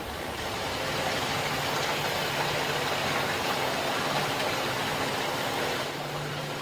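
Steady rushing of flowing water, an even hiss-like noise with no clear pitch that eases a little about five and a half seconds in, with a faint low hum beneath it.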